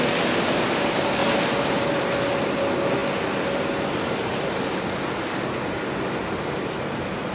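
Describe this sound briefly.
A Wan Hai Lines container ship passing close.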